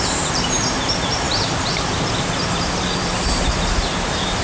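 Outdoor field ambience: a steady faint hiss with several birds singing, a string of short high chirps and quick whistled sweeps. A brief low thump about three and a half seconds in.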